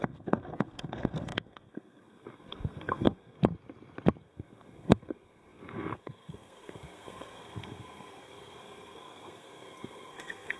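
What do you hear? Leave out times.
Lake water splashing and lapping against an underwater camera held at the surface, with many irregular sharp knocks and clicks on the camera.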